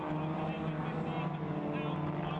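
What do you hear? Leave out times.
Several hot rod race cars' engines running hard in a pack, a continuous loud drone that rises and falls in pitch as the drivers accelerate and lift through the bends.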